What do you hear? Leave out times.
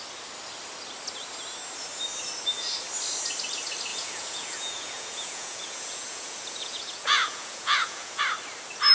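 Field ambience: a steady high insect drone and hiss with scattered faint bird chirps.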